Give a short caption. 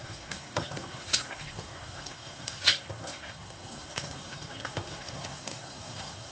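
Eggs deep-frying in hot oil: a steady sizzle with frequent sharp pops and crackles as the eggs crisp and brown.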